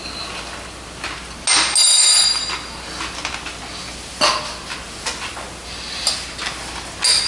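A metal spoon clinks against something hard with a brief high ringing about two seconds in and again near the end. Smaller faint clicks come in between.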